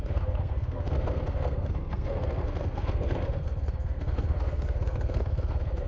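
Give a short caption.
Vehicle engine running steadily with road rumble, heard from inside a moving car.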